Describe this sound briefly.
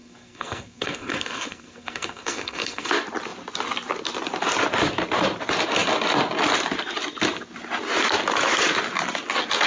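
Toy blaster's cardboard and plastic packaging being handled and torn open: continuous crinkling, tearing and knocking, busiest for most of the stretch.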